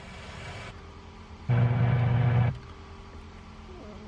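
Car stereo speakers with the volume turned up: a hiss for about the first second, then a loud, steady buzzing tone lasting about a second, as the head unit is switched from radio to satellite input.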